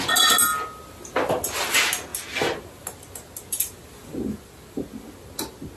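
Stainless steel hemostat clamps clinking against one another, with a short metallic ring about half a second in. This is followed by a stretch of handling noise and then several light clicks from the clamps.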